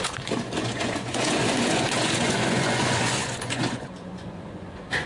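Veggie burgers sizzling in a frying pan, with a few clicks near the start; the sizzle dies down about three and a half seconds in.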